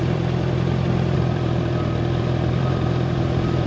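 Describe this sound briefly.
Honda CBR650R inline-four motorcycle engine idling steadily at constant pitch.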